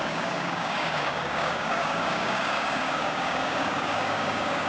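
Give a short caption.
Two farm tractors' diesel engines running steadily under load, pulling on a taut tow rope to drag a vehicle stuck in deep mud.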